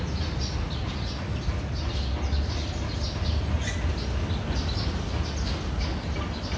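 Small birds chirping, many short high chirps several times a second, over a steady low rumble.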